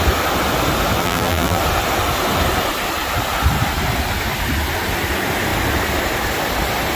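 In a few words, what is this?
river rapids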